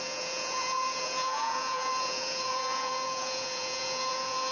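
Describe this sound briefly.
Spindle of an ezRouter Scorpion CNC router running at speed with a steady high whine as its long bit carves a large three-dimensional workpiece, the cutting noise varying slightly as the bit moves.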